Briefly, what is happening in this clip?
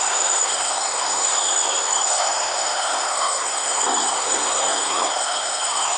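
Gaui 330X-S quadcopter flying: its electric motors and propellers give a steady hiss with a high whine.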